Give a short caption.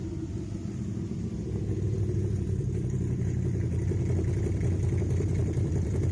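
1969 Chevrolet Corvette's V8 engine running steadily at idle.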